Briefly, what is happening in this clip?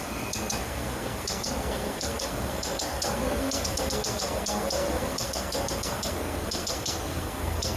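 Female common redstart giving sharp, high ticking calls in quick bursts of several ticks, again and again: the redstart's alarm call.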